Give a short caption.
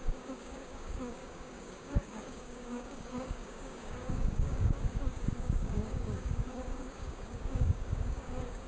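A honeybee swarm buzzing in a steady hum as the bees crowd onto the hive's top bars and move into the hive.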